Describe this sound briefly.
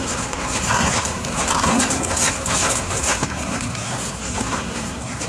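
Hanoverian mare's hooves beating on sand arena footing at the trot.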